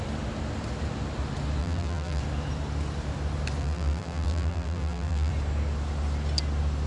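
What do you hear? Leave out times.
Steady low rumble of outdoor city background noise with a low hum under it, and a couple of faint ticks.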